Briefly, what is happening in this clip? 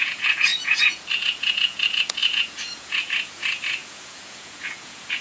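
Rapidly repeated chattering animal calls in three bursts.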